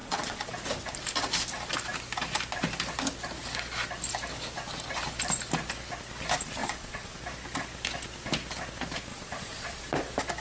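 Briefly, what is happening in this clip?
Irregular light taps, knocks and rustles as a kitten paws at and climbs among hanging cables and a cardboard box.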